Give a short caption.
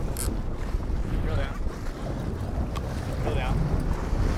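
Wind buffeting the microphone over water rushing and splashing against a fishing boat's hull, a steady rumbling noise.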